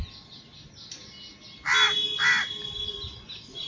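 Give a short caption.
Crows cawing.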